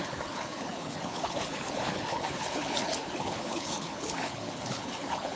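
Water sloshing and splashing as children wade and swim in a pool, over a steady wash of noise, with a few short splashes and faint children's voices.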